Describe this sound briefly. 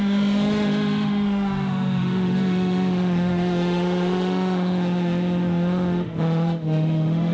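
Mazda Miata's four-cylinder engine run at high revs as the car is driven hard through snow. The pitch holds high, rising and falling slowly.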